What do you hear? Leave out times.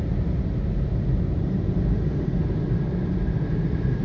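Car wash dryer blowers blasting warm and cold air over the car, a loud steady rush heard from inside the car's cabin.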